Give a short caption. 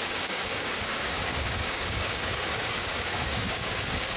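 Shallow river water rushing steadily over a low weir and around rocks.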